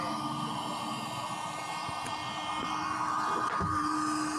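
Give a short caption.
Homemade mini hair dryer running steadily: a small motor-driven fan inside a PVC tee blows air over soldering-iron heating coils, giving a constant rush of air with a steady whine.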